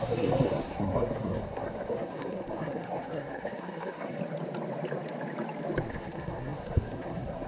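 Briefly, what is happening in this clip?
Scuba breathing heard underwater.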